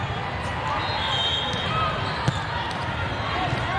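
Volleyball hall din: a steady babble of many voices across the courts, with a few sharp volleyball bounces and short sneaker squeaks on the court floor.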